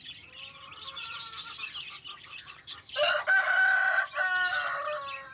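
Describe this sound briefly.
A flock of three-week-old country-chicken chicks peeping constantly, with an adult hen clucking now and then.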